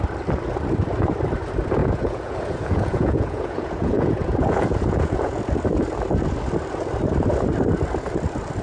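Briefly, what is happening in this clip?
Wind buffeting the microphone of a camera on a moving bicycle, in uneven gusts.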